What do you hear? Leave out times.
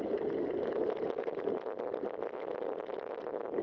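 Steady muffled rush of riding noise from a bicycle-mounted camera rolling along a paved road: wind over the camera and tyre hum on the asphalt, with no clear change in pitch or level.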